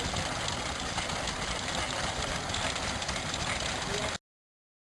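Old stationary engines running, with voices in the background. The sound cuts off abruptly to silence about four and a half seconds in.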